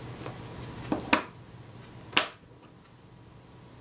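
Small sharp metal clicks of a jeweller's screwdriver working against the metal viewfinder housing of a Kodak Retina IIIc while the screw holding the rear eyepiece glass is undone: a quick pair about a second in, the second the loudest, and one more click at about two and a half seconds.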